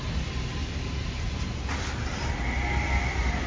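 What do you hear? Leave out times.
Low steady rumble of street traffic.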